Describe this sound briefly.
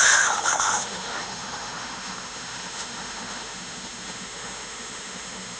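MESOCO handheld cordless milk frother whirring as its small battery motor spins the wire whisk in a glass of coffee, churning and swishing the liquid.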